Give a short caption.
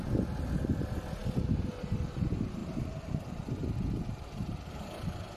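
Ford EcoSport driving slowly over dry, rutted dirt close by, with its engine running as a low, uneven rumble.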